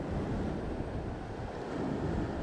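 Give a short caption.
Ocean surf washing and breaking against a rock ledge, with wind buffeting the microphone.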